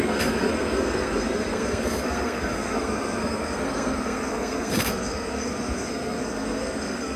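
Crickets chirping in an even, rapid pulse over the low rumble of the Pothigai Express coaches on the rails, fading slowly as the train pulls away. A short click comes about five seconds in.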